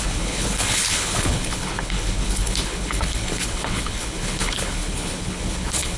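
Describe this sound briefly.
Small clear plastic bag holding a spare trouser button being pawed and bitten by a cat: scattered faint crinkles and ticks of plastic.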